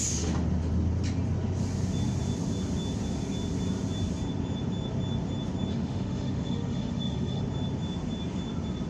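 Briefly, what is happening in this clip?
Steady engine and road rumble of a New Flyer XN40 natural-gas city bus under way, heard from inside the cabin.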